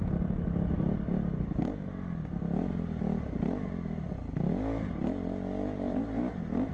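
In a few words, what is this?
dirt bike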